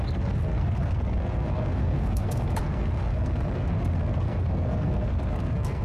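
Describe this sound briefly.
Wind buffeting the microphone: a loud, steady low rumble with hiss over it.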